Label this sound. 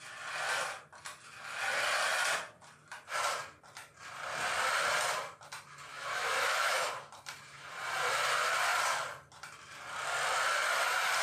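RC car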